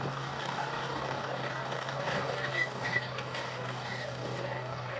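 A vehicle engine idling steadily under a constant noisy background. A faint high beeping comes and goes about halfway through.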